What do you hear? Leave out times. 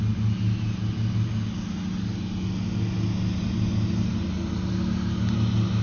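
Riding lawn mower engines running steadily while cutting grass.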